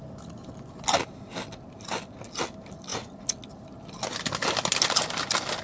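A mouth chewing Fritos queso-flavored corn chips, with crisp crunches about every half second. From about four seconds in the crackling turns denser and more continuous.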